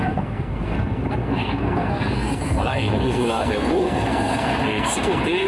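Steady low rumble of a wheel loader's diesel engine working, with people's voices talking and calling out over it.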